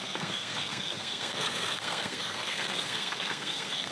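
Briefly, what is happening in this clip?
Insects chirping in a steady pulsing rhythm over a constant outdoor wash.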